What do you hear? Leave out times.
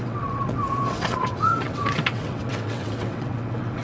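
A person softly whistling to themselves: a wandering string of short single notes.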